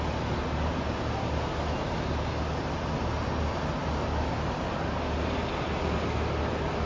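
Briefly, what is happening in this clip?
Steady low rumble of marine engines with the rush of water churned up by a catamaran fast ferry's waterjets as it manoeuvres.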